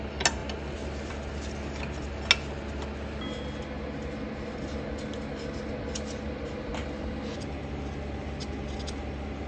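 A few sharp, light clicks and taps from a wiring loom and its bracket being handled and fitted against the engine block by gloved hands, over a faint steady low hum.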